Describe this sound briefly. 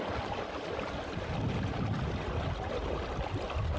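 Water rushing and splashing along the hulls of small sailboats under way.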